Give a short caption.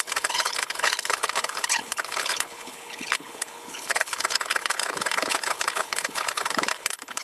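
A cleaver chopping vegetables on a wooden cutting board, a quick irregular run of knocks, over a steady crackling hiss.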